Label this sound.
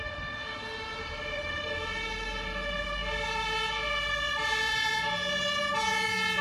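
fire engine siren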